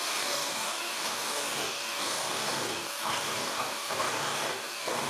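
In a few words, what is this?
chainsaw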